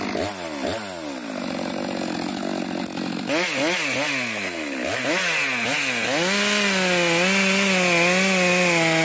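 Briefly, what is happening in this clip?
Stihl MS 462 two-stroke chainsaw running and cutting a log, its engine pitch wavering under load.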